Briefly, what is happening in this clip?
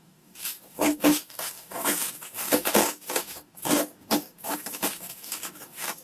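Knife cutting and prying the hard core out of a raw white cabbage head: a quick run of crisp crunches and snaps as the stalk and inner leaves break.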